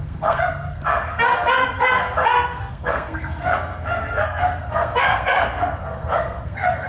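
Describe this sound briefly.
Dogs barking and yapping in repeated short volleys, with brief pauses between.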